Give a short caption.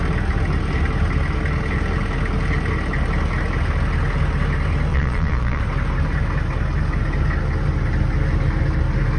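A Hummer H1's diesel V8 idling steadily, heard from beneath the vehicle.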